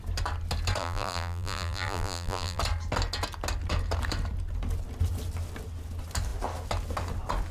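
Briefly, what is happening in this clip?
A flock of chickens feeding on grain: many quick, sharp pecking clicks throughout, with hens clucking now and then.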